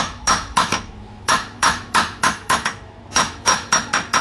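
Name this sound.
hammer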